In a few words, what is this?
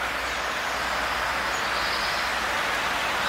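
outdoor ambience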